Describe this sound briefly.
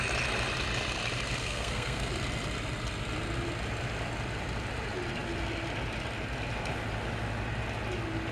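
Battery-powered TrackMaster toy train engine running along plastic track, its small electric motor giving a steady hum.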